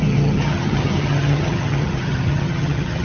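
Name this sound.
traffic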